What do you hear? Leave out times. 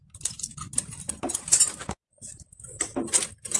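A bicycle chain and drivetrain parts being handled on a repair stand: irregular metallic clicks, clinks and chain rattles, with several longer bouts of steady rattling.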